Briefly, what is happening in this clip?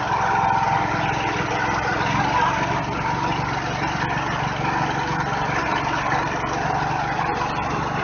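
Stainless-steel disk mill running and grinding dry chunks into powder: a steady machine whir with a grinding rasp.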